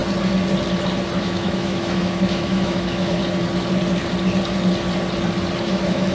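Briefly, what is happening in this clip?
Aquarium aeration running: a steady electric hum with air bubbles streaming from an air stone into the tank water.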